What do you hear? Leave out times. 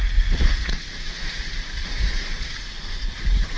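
Seawater sloshing and rushing right against an action camera as a surfer paddles and rides a soft-top surfboard through small breaking waves and whitewater.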